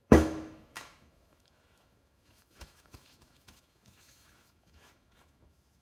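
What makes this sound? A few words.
transmission pump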